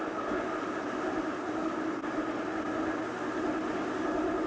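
Melbourne tram running along its track, heard from on board: a steady rumble of wheels on rail with a steady whine running through it.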